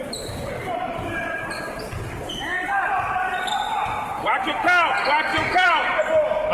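Basketball game on a hardwood gym floor: the ball bouncing as it is dribbled, with many short sneaker squeaks that come thick and fast near the end as play picks up.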